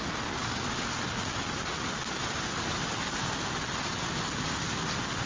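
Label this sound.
background noise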